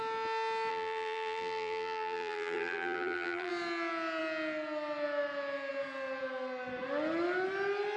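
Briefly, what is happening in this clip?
Sterling Model M three-phase outdoor warning siren sounding the attack signal, very loud.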